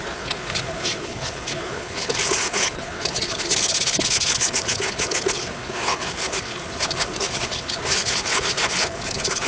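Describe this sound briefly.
Metallic permanent marker tip scratching across a chalky painted paper surface in many short, uneven strokes as swirls are drawn; the chalky surface drags on the tip and makes it hard to draw on.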